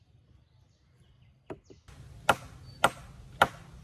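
Hammer striking a nail to fix a wooden crossbar pole to an upright post: two light taps, then four sharp blows in the second half, about two a second, each with a short ring.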